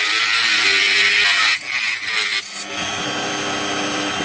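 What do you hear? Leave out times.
Rotary tool with an abrasive cut-off disc running and grinding through a copper housing: a harsh cutting hiss over the motor's whine, in several long stretches with short breaks as the disc is eased off the metal.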